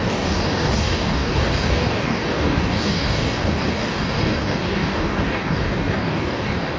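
Freight train rolling steadily past at close range: a continuous noise of wheels on rail and cars passing.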